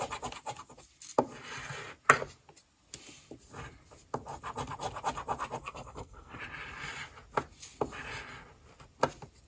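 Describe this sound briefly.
A coin scratching the coating off a scratch-off lottery ticket: runs of quick rasping strokes with short pauses and a few sharp clicks.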